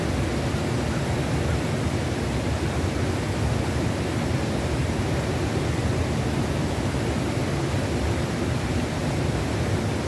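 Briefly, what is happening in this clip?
Steady rush of a fast-flowing mountain river, an even, unbroken wash of water noise.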